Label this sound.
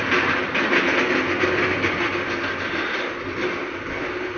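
machinery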